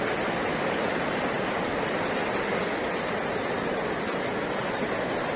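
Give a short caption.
Fast-flowing muddy floodwater rushing in a steady, loud torrent.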